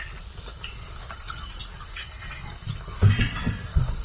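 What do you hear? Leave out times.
Crickets chirring in one steady high-pitched drone.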